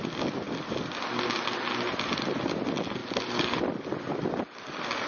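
Sustained high-voltage arc burning at a pole-mounted fuse cutout, a steady crackling hiss with a brief drop in level about four and a half seconds in. It is the sign of an electrical fault arcing across the cutout's contact.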